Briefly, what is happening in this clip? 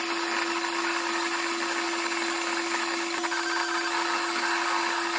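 Snapmaker 2.0 3D printer printing.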